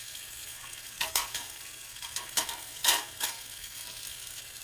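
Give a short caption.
Kitchen tap running steadily into a sink while a plate is rinsed and scrubbed under the stream, with a few short clinks of crockery being handled.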